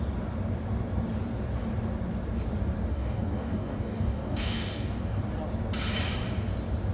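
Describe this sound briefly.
Steady low roar of a gas-fired glass furnace in a glassblowing workshop.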